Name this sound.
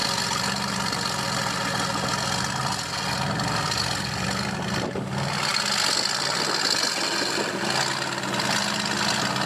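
car engine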